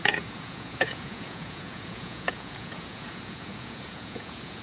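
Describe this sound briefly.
Metal ladle clinking and scraping against a steel wok as vegetables are stirred into a boiling sauce.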